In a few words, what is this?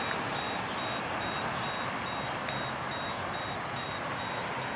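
ambient noise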